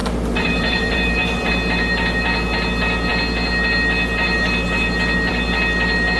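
Battery-operated G-scale toy railroad crossing signal sounding its crossing bell: a click, then from about half a second in a rapid, even ding-ding-ding that keeps going, as the signal is activated with its lights flashing and arms coming down.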